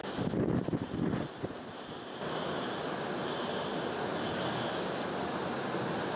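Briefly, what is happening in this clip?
Category 4 hurricane wind and torrential rain.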